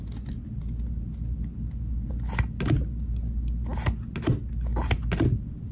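A stack of 2022 Donruss football trading cards being shuffled by hand, one card at a time moved to the back, giving irregular sharp clicks of card stock.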